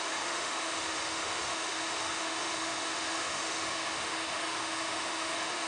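Food processor motor running steadily, a loud whir over one steady hum, while it emulsifies garlic with oil and lemon juice into a garlic sauce (toum).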